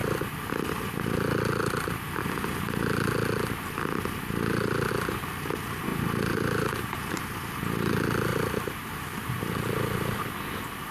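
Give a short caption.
Domestic cat purring contentedly while being stroked and scratched under the chin.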